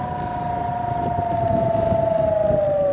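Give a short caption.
Bixler 3 RC plane's brushless electric motor and pusher propeller whining in flight.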